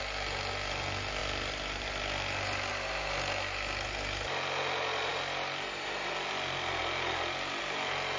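Milwaukee FUEL cordless one-handed reciprocating saw running steadily as it cuts through wood, its note shifting about halfway through and then cutting off abruptly at the end.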